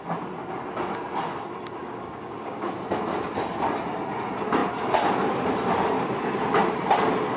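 Electric streetcars passing close by, their steel wheels rumbling along the rails and clicking over the track joints, often in quick pairs.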